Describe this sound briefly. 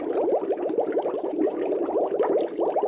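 Aquarium water bubbling steadily as streams of air bubbles rise and break: a continuous, dense patter of small pops and gurgles with no pauses.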